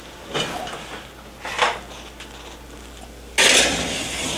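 Oven door opening with light clunks, then about three and a half seconds in a loud metallic scrape and clatter as the lidded stainless stockpot goes onto the oven rack.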